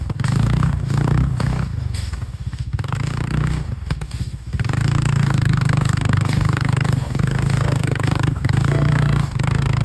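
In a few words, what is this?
ATV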